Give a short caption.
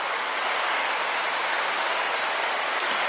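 Steady outdoor forest ambience, an even hiss, with a few faint short high bird chirps scattered through it.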